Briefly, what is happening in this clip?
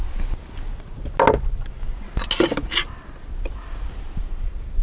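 Metal tongs clicking and scraping against the rim and inside of a metal milk can as cooked khorkhog meat is lifted out and set down, with wind rumbling on the microphone.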